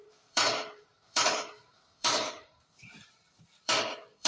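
Hammer blows on the metal frame of an exercise bike being knocked apart for scrap: five sharp strikes, each with a short metallic ring, with a brief pause after the third.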